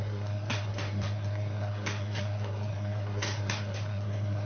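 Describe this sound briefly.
A deck of tarot cards being shuffled by hand, giving a scattered series of short, light card clicks and slaps. A steady low hum runs underneath.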